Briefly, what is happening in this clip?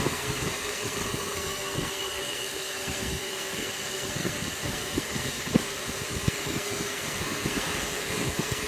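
BMW R18 Transcontinental's big boxer twin running under way.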